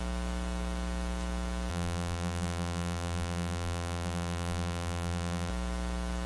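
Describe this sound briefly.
Steady electrical mains hum with a buzzy series of overtones and a constant hiss, unchanging throughout: the audio track carries no sound from the room, only electrical interference.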